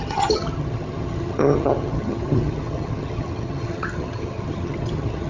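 Water poured from a glass into yogurt in a glass bowl, with one sharp knock about one and a half seconds in, then soft squelching as a silicone spatula stirs the thinned yogurt.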